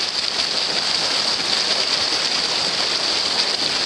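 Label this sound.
stream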